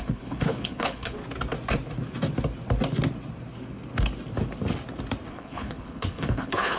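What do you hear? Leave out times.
Irregular metallic clicks and small knocks of BNC plugs on RG59 coaxial camera cables being pushed onto and twisted into the sockets on the back of a CCTV DVR, with the cables being handled.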